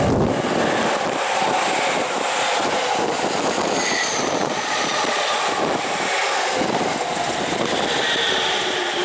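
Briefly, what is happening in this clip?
JR East E231-500 series electric commuter train running past close by as it pulls into a station. There are clacks from the wheels over the rail joints, and several whining tones fall in pitch as it slows.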